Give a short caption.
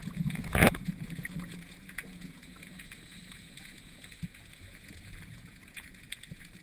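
A scuba diver's regulator breathing underwater.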